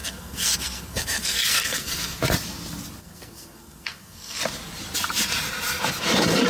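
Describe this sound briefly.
White cotton-gloved hands handling a paper booklet and a cardboard and green Rolex presentation box: scattered rustles and scrapes with a few light knocks.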